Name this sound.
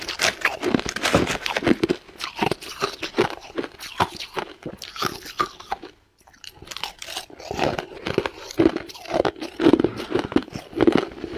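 ice chewing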